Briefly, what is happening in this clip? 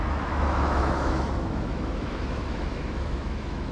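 Road traffic: cars passing one after another, about four swells of tyre and engine noise that build and fade, over a steady low rumble.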